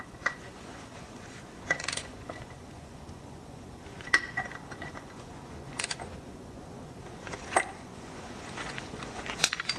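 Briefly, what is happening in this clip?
Scattered metal clicks and clinks from a ratchet wrench and socket working the bolts of the CVT's external oil filter bracket, a few of the clinks ringing briefly.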